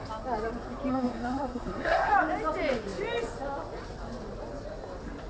Fischgespräch. Markt Große Bergstraße. 31.10.2009 - Große Bergstraße/Möbelhaus Moorfleet
Imbiss zum Backhus/Markt Große Bergstraße